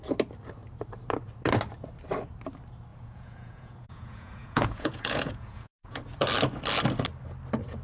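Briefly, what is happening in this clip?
Plastic seatbelt trim cover on a Toyota Tundra's B-pillar being pulled up and worked loose, with irregular clicks, knocks and scrapes of plastic and of the seatbelt's metal hardware being handled.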